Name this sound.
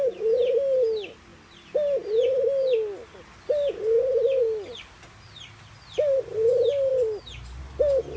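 dove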